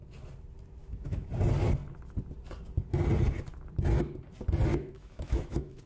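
Bestech Bison folding knife's D2 steel blade slicing through corrugated cardboard in about five separate rasping strokes, starting about one and a half seconds in.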